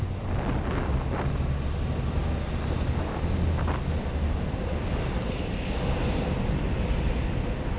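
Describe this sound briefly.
Wind rushing over the microphone of a camera on a moving bicycle, over the steady rumble of traffic on the bridge. A few short clatters come through now and then.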